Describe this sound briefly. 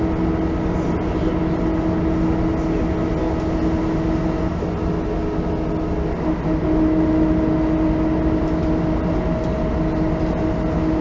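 Diesel engine of a Mercedes-Benz O405N1 city bus running steadily, heard from inside the passenger cabin.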